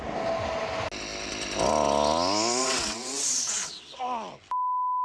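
Small two-stroke string trimmer engine revving up and down several times. Near the end comes a steady half-second censor bleep.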